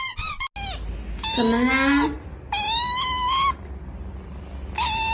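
A quick run of short, high squeaks, then after a sudden break three drawn-out, high-pitched kitten meows, each about a second long, over a low background hum.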